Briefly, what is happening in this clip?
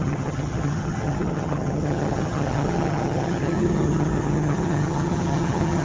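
Rescue helicopter's engines and rotor heard from the open cabin door, a loud steady drone with wind rushing past.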